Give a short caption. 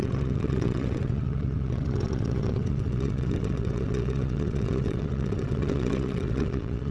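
Indian touring motorcycle's V-twin engine running steadily at low speed on a dirt road, with clatter from the rough unpaved surface.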